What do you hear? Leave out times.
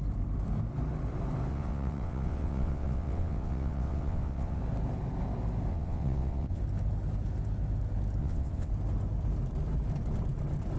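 Light aircraft's Rotax 912 flat-four engine and propeller running, heard from inside the cabin as the plane moves across a grass field.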